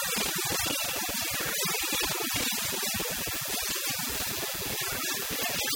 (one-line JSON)
{"title": "Mumbai, Elephanta Island, fighting monkeys", "date": "2011-03-13 15:58:00", "description": "India, maharashtra, Mumbai, Elephanta Island, Monkey, Elephanta Island (also called Gharapuri Island or place of caves) is one of a number of islands in Mumbai Harbour, east of Mumbai, India. This island is a popular tourist destination for a day trip because of the islands cave temples, the Elephanta Caves, that have been carved out of rock.", "latitude": "18.96", "longitude": "72.93", "altitude": "68", "timezone": "Asia/Kolkata"}